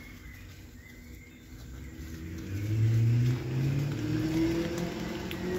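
A motor vehicle's engine hum that swells from about two seconds in and stays fairly steady after.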